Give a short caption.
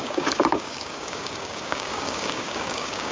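Water splashing and pattering from a plastic bottle onto loose soil, over a steady hiss with scattered sharp taps and crackles.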